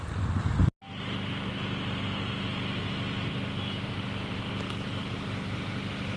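Steady distant drone of an approaching ZCU-30 diesel locomotive, after a brief cutout of the sound about a second in.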